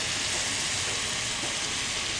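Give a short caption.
Marinated chicken tikka pieces and tandoori masala paste frying on high flame in a non-stick pan: a steady sizzling hiss.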